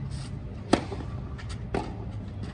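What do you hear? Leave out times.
Tennis ball struck by racquets during a rally on a clay court.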